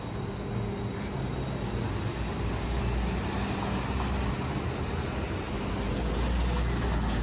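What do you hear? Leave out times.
Outdoor street traffic noise.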